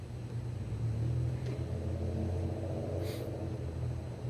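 Motor vehicle engine running with a low rumble that grows louder about a second in, then holds steady.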